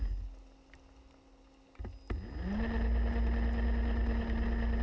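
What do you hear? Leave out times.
Electric motor of a diver propulsion vehicle (underwater scooter), heard underwater, whining at a steady pitch over a heavy low rush of water.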